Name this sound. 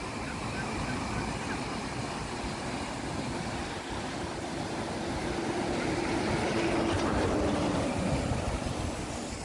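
car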